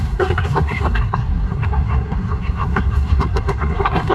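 A huddle of young chickens calling: many short, overlapping clucks and peeps, over a steady low rumble.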